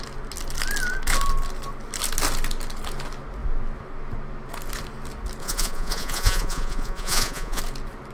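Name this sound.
card pack wrapper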